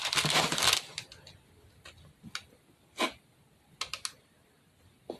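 Metal spatula scraping spackle frosting across the top of a foam fake cake for about a second, then several light clicks and taps as the blade works the surface.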